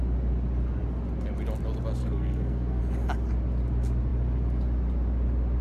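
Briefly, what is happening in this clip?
Tour bus idling: a steady, low engine hum that holds level throughout.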